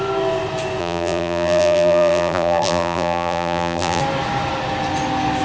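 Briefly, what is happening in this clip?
Onboard a JR West 207 series 1000 subseries EMU: its unrenewed Toshiba GTO-VVVF inverter and traction motors whine in several tones at once, all falling steadily in pitch as the train slows.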